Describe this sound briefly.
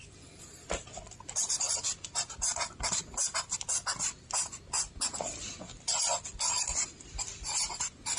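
Handwriting on lined notebook paper, close up.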